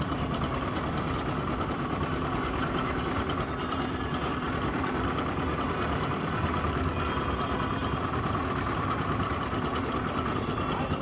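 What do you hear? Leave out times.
Motor-driven sugarcane juice crusher running steadily, its steel rollers and belt-driven pulley wheel turning with a constant machine hum as cane is crushed.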